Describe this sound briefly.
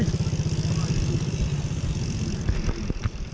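Steady low rumble of wind buffeting and tyre rolling noise picked up by a bicycle-mounted action camera while riding on tarmac at about 16 km/h, with faint voices of other riders.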